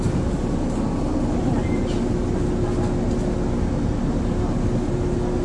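Train interior noise as the train moves slowly past a station platform: a steady running rumble with a steady low hum and a few faint ticks.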